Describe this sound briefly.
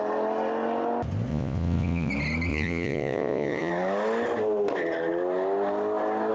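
High-powered cars accelerating hard on a drag strip, engines revving up through the gears. The pitch climbs and falls back at each shift, over and over.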